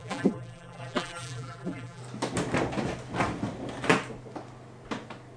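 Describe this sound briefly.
Rustling, crinkling and light clicks of a vinyl sticker being peeled from its backing sheet and pressed onto a bike frame, in irregular short bursts.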